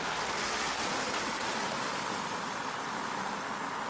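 Steady outdoor rushing noise, a hiss without pitched tones or much low rumble, easing a little over the seconds.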